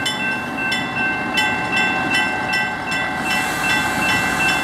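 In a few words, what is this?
crossing bell, train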